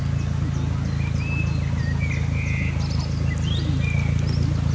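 Steady low rumble of a swollen, fast-flowing stream, with a few birds chirping briefly over it.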